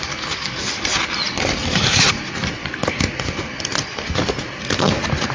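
Paper envelope being torn open by hand: soft paper rustling with small crackles, and one sharper rip about five seconds in.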